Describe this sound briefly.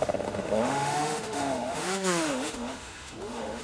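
Enduro dirt bikes riding a dirt course one after another, engines revving up and falling back over and over as they pass.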